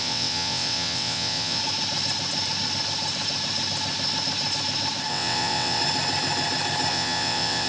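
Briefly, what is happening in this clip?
Stuart No. 9 single-cylinder model steam engine running steadily under steam, warmed up with its drain cocks shut: a steady hiss and mechanical running noise.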